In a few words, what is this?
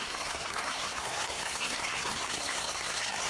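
stream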